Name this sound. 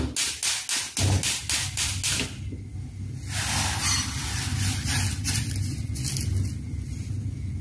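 gas igniter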